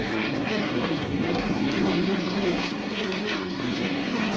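Sukhoi Su-26 aerobatic plane flying overhead, its nine-cylinder radial engine and propeller giving a steady, loud drone.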